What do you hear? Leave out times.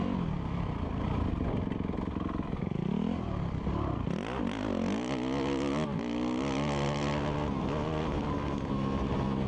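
Enduro dirt bike engine under hard riding, its revs rising and falling again and again as the bike accelerates and backs off.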